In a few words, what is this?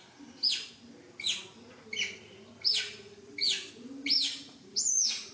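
monkey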